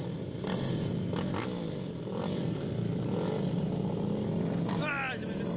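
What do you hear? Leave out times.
Motorcycle engines running at a standstill at a drag-race start line, their speed wavering up and down.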